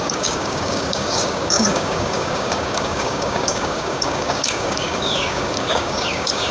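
Fingers squishing and mixing water-soaked rice (panta bhat), with scattered wet clicks and smacks over a steady hiss.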